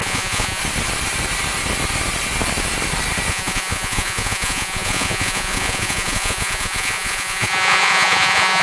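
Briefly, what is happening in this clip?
Hanta band sawmill running, its blade sawing lengthwise through a squared teak log with a steady mechanical whir and rasp.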